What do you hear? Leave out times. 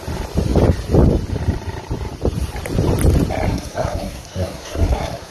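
A koala growling in a string of low bursts, the sound of an angry animal being handled.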